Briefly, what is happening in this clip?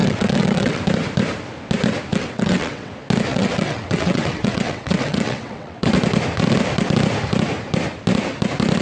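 Vedikettu fireworks barrage: a rapid, almost unbroken string of loud firecracker blasts going off in quick succession.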